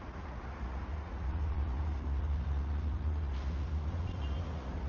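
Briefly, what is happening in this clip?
Road traffic passing on a wide city street: a steady rush of car engines and tyres.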